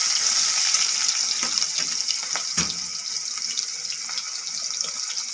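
Chopped onion sizzling in hot oil in a metal wok: a steady hiss that eases a little after a couple of seconds. About two and a half seconds in, the metal spatula knocks once against the wok.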